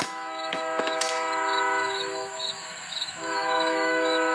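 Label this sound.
train horn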